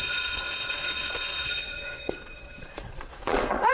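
A ringing alarm-bell tone sounds for about two seconds, then dies away. Near the end a person gives a loud cry that rises and falls in pitch.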